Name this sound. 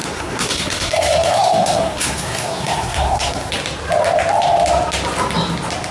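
dove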